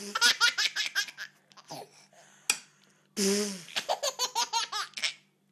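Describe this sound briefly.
A baby laughing in repeated bouts of belly laughter, about five fits of rapid, breathy chuckles separated by short pauses.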